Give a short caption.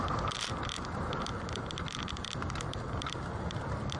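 Steady road and traffic rumble heard from a moving bicycle, with continual sharp rattling and clicking from the bike and its camera mount over the road surface.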